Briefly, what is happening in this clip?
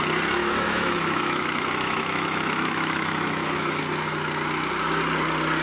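Small single-cylinder petrol engine of a homemade tracked vehicle running steadily under load as it drives the chain tracks.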